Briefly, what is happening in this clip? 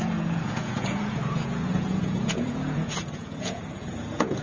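Knife scraping scales off a large fish and knocking on a wooden chopping block, over street traffic: a vehicle engine running, horns honking and voices in the background.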